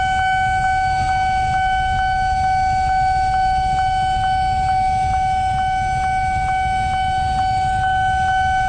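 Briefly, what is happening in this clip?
Railway level-crossing warning alarm sounding one steady, unbroken tone over the low rumble of a freight train passing through the crossing.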